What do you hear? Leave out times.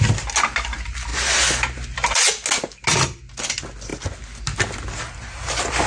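Clear packing tape being pulled off the roll and torn off several times, each pull a short, loud rip.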